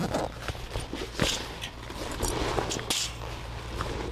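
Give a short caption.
Handling noise of a small portable power bank being picked up, turned over and set down on a metal mesh camp table.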